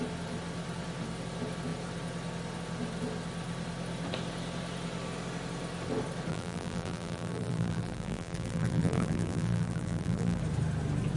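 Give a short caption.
Car engine running at idle with a steady low hum.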